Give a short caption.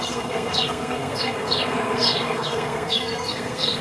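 Honeybees buzzing at flowers: a steady low hum.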